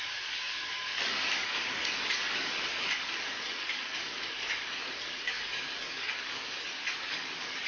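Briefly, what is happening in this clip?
Double-twist hexagonal wire netting machine running.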